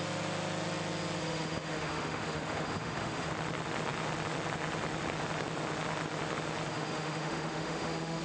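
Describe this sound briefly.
DJI Phantom 1 quadcopter's motors and propellers humming steadily, picked up by the camera mounted on it. The pitch of the hum shifts slightly a few times as the drone manoeuvres.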